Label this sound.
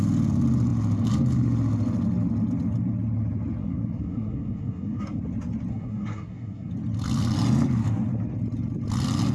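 truck engine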